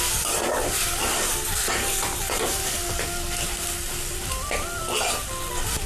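Metal spatula scraping and stirring a thick mash of grated pointed gourd and boiled potato around a metal kadai, in repeated irregular strokes, while the mixture sizzles in the hot oil. This is the dry sauté (kashano) that drives the moisture out of the filling.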